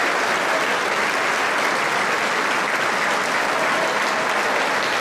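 A large audience applauding steadily after a stage acrobatics act.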